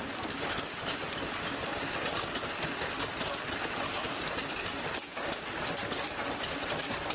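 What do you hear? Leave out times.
Vintage stationary engines running together, a loud, steady, dense mechanical clatter of rapid firing and knocking with no break.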